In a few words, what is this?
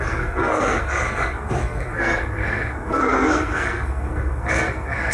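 breathing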